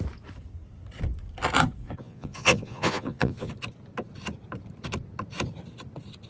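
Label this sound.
wood filing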